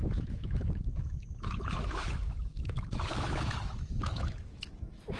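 A hooked boquita thrashing at the water's surface beside the boat as it is reeled in: two bursts of splashing, about one and a half seconds in and again around three and a half seconds in, over a steady low rumble.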